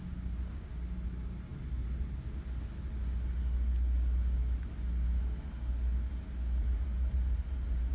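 Bombardier F59PH diesel locomotive's EMD 710 prime mover working hard under power, heard from inside the first coach behind it as a steady deep rumble.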